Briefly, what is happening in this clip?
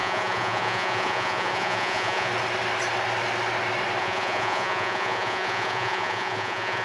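DB class VT 08 diesel multiple unit running past, its engines droning and wheels running on the rails. It swells as the train comes nearest and eases off as it draws away.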